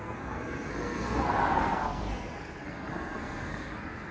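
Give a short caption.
Two cars passing by one after another on a city street, each swelling up and fading away over a steady traffic hum; the first has more low engine rumble.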